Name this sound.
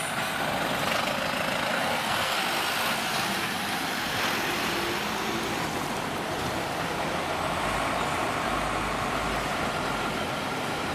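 fire truck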